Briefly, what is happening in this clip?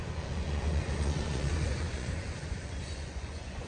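A train rolling past close by, its wheels on the track making a steady, loud rumble.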